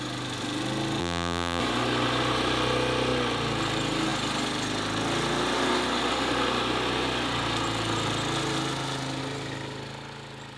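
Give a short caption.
Walk-behind rotary lawn mower running steadily as it cuts long grass.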